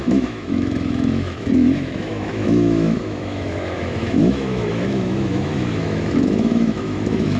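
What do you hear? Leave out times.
Beta X Trainer 300 two-stroke dirt bike engine revving up and down continually under throttle on a steep, rough trail climb, its pitch rising and falling with each blip.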